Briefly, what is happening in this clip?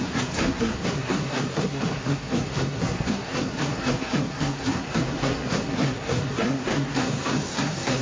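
Exhaust of K-28 class 2-8-2 steam locomotive no. 473, heard from the cab: a steady, even run of exhaust beats with a constant hiss of steam as the engine works along the line.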